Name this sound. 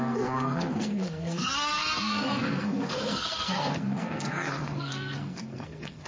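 sheep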